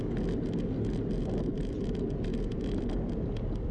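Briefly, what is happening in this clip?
Steady rushing noise of a moving bicycle ride: wind on the microphone and tyre rumble on the pavement, with many small rattles and clicks from bumps in the path.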